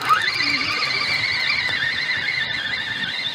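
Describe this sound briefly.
Spinning fishing reel being cranked, winding in the feeder line.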